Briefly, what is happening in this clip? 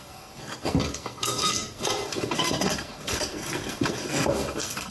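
Irregular metallic clinks and knocks of a steel bar clamp being slid and fitted against a 2x4 and the sink bowl.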